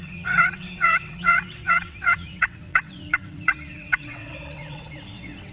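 Series of about a dozen hen-turkey yelps from a hunter's turkey call, two to three a second, growing shorter and thinner before stopping a little past three and a half seconds in.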